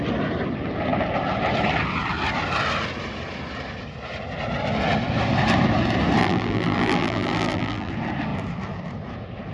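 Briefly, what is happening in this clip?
Jet noise from US Navy Blue Angels F/A-18 fighters flying overhead, swelling and fading as the jets pass one after another.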